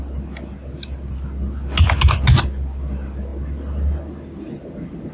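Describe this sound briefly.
Computer keyboard keystrokes: a few scattered taps.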